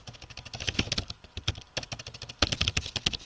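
Typing on a computer keyboard: a quick run of key clicks, with a short lull just before two and a half seconds in and then a louder flurry of keystrokes.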